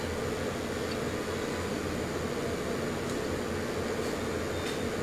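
Steady low mechanical hum with a few faint ticks.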